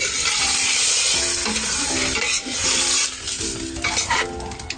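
Salmon head sizzling as it is sautéed with tomato, onion and ginger in a stainless steel pot, a metal spoon stirring and scraping against the pot now and then.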